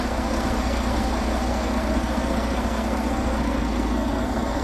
Sound effects > Vehicles
final bus 22
Bus Sound captured on iphone 15 Pro.
bus, finland